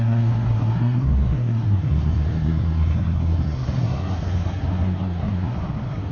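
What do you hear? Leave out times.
Street traffic.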